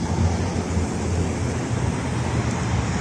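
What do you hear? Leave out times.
Steady outdoor background noise, a low rumble with an even hiss over it and no distinct events.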